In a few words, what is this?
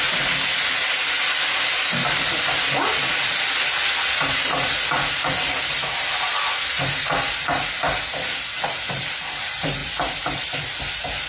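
sizzling pan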